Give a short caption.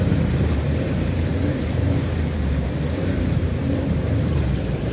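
Vehicle driving through a flooded street: a steady engine rumble mixed with floodwater churning and splashing along the vehicle's side.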